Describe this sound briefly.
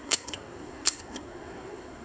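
Leaf shutter of an Agfa Billy Record folding camera being worked by hand: about ten sharp clicks at uneven intervals, some followed closely by a smaller click. The shutter is in working order.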